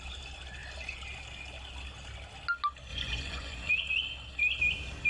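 Small birds chirping: a quick series of short, high chirps in the second half. Two sharp clicks about halfway through stand out as the loudest sound, over a low steady hum.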